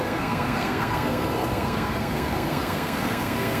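Steady rumble of a trackless kiddie ride train rolling along a tiled mall floor, with faint voices in the background.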